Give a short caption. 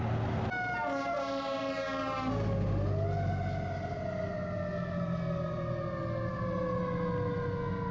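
Fire engine sirens, one after another.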